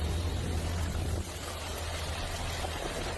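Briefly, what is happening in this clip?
Steady low engine drone of an aircraft with a rushing noise over it.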